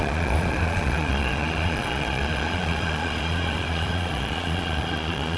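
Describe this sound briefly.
Kawasaki–CRRC Qingdao Sifang CT251 metro train pulling into an underground station, heard through the platform screen doors. A rumble builds.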